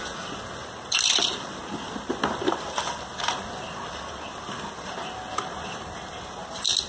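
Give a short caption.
Hands handling the plastic tubing and push-fit quick-connect fittings of an RO water purifier: scattered light plastic clicks and knocks.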